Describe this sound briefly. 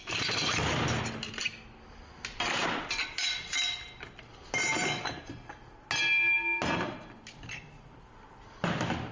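Steel clutch drums, clutch plates and snap ring of a 6R80 automatic transmission clinking and clattering as they are pried apart, lifted out and set down on a metal workbench.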